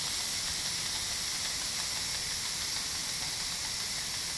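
Pampered Chef Quick Cooker electric pressure cooker venting steam through its pressure-release valve after a manual release: a steady hiss as the pot depressurizes.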